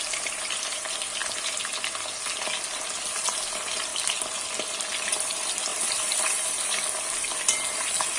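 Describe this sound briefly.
Pieces of muscovy duck sizzling as they fry in hot oil in a kazan: a steady frying hiss that grows louder as more pieces go in, with a few light knocks as pieces are dropped in and stirred.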